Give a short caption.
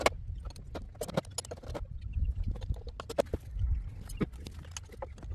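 Irregular clicks and clinks of metal hand tools and plastic parts as spark plug boots are worked loose on a V8 engine, over a low steady rumble.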